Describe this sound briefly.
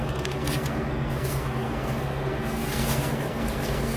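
Steady low hum inside a moving cable car cabin as it travels along its cable.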